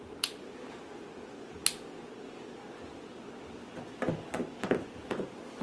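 Two sharp clicks about a second and a half apart: the laser's microswitch toggling as the Wi-Fi camera turns to its limit. Then, near the end, a run of short whirring bursts from the camera's pan-tilt motor moving the laser in small steps.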